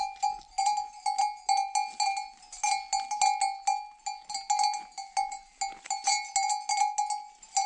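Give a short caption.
A single livestock bell of one steady pitch, clanging rapidly and irregularly, as from an animal moving.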